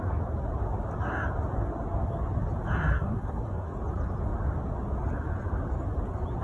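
Crow cawing three times, faintly: two short caws close together and one more a few seconds later, over a steady low background noise.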